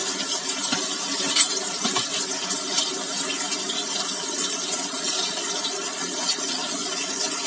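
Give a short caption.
Tofu slices sizzling in hot oil in a wok, a steady frying hiss.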